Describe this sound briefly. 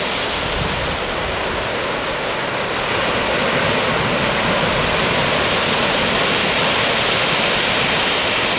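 Sea surf breaking on rocks and rushing up a narrow rocky channel: a continuous roaring hiss that swells and eases gently as the waves come in.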